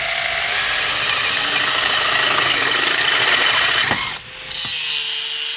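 Power drill boring through steel square tubing, its motor whine falling slightly as the bit bites into the metal. About four seconds in it stops, and an angle grinder takes over cutting steel, its disc whining at a steady pitch over a hiss of grinding.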